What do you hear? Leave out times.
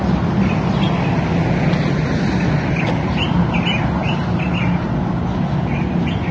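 Outdoor ambience: small birds chirping now and then over a steady low traffic hum.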